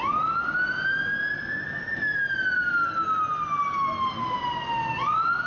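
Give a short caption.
Ambulance siren on an emergency run.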